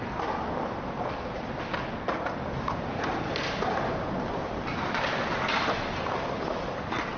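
Skateboard wheels rolling on polished concrete in a skate bowl, a steady rumble broken by several sharp knocks of the board.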